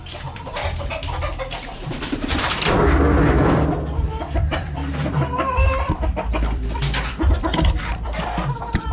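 Chickens clucking and calling, over low rumble and scattered knocks from the camera being carried.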